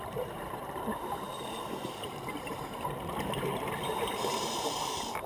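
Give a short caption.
Scuba breathing heard underwater.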